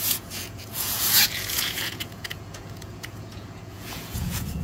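Gloved hands handling and scraping the outer wheel bearing and tools at a van's rear hub: irregular scuffs, rubs and light clicks, with a longer scrape about a second in. A louder low sound comes in near the end.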